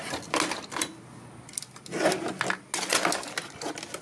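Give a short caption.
Pliers and side cutters working on old TV circuit boards: irregular clicks, snips and snaps, with boards and parts knocking and rattling in a plastic tub.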